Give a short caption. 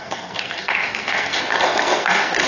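Audience applauding, many hands clapping, growing louder.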